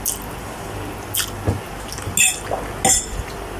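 A person eating noodles close to the microphone: quiet chewing and slurping, with about five short, sharp wet mouth sounds spread through.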